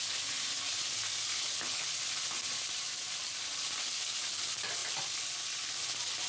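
Pieces of yellowfin tuna head frying in hot oil in a wok: a steady sizzle with a few sharp ticks.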